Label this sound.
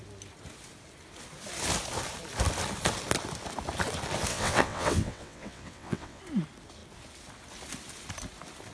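brush rustling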